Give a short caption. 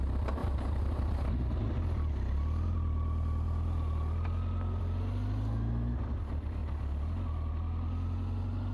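Yamaha XJ900 Diversion's air-cooled inline-four engine pulling away and accelerating through the gears, the revs rising and dropping back at each shift.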